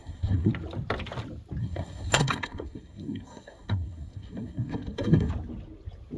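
Choppy water slapping irregularly against the hull of a small boat, with a few sharp knocks.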